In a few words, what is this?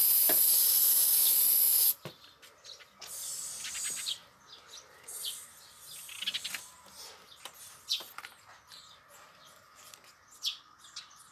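spray can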